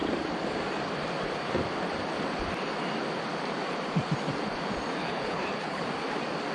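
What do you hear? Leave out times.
Steady rush of river water.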